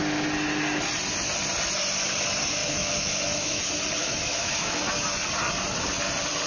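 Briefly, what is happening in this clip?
Belt-driven wood chipper-shredder running with its electric motor.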